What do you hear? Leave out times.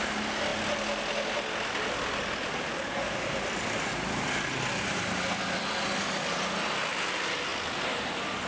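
Wide-body twin-jet airliner landing.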